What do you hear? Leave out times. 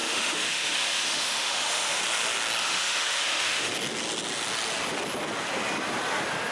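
Twin turboprop engines and propellers of an ATR regional airliner running at high power as the aircraft turns away down the runway, a loud rushing noise with wind buffeting the microphone.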